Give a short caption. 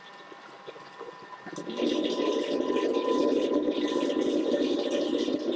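Thermomix blending thick, fridge-cold cream cheese and eggs at speed 5: a steady churning whir of the blade through the dense mixture.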